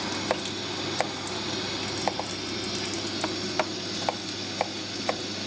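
Knife cutting lemons on a plastic cutting board: about ten sharp, irregular taps as the blade strikes the board, over a steady background hiss and low hum.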